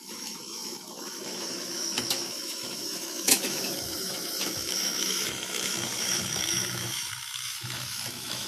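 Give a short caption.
Model railway train running past: the saddle tank locomotive's electric motor and gearing whirring steadily as it passes with its coaches, the wheels giving a few sharp clicks over the pointwork and rail joints.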